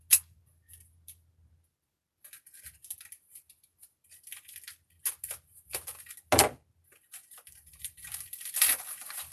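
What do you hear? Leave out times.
Loose parts of a desk-mount monitor arm being handled on a table: scattered sharp clicks and knocks of metal pieces, with short rustles in between.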